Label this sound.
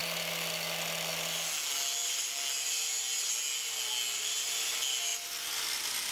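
angle grinder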